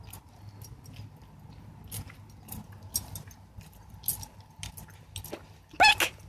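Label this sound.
footsteps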